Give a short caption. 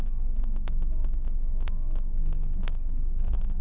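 Steady low rumble of a car's engine heard from inside the cabin on a dashboard camera, with scattered sharp clicks.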